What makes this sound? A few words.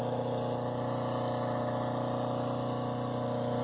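car engine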